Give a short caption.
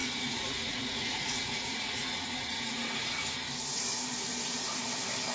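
Cookware clattering at a stove.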